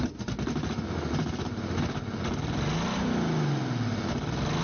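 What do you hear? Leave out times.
BMW E36 engine converted to rotary valves, running with its intake manifold removed so the intake is open.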